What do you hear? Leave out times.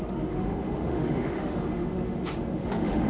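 Lisbon electric tram running along its rails, heard from on board.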